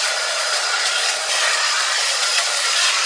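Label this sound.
vacuum cleaner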